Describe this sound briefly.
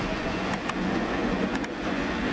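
Pullman Standard R46 subway train pulling out of the station and speeding up: a rising traction-motor whine over a heavy rumble, with sharp clicks as the wheels pass rail joints later on.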